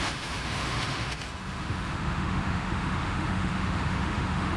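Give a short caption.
A vehicle engine idling at a steady pitch under a steady outdoor rush.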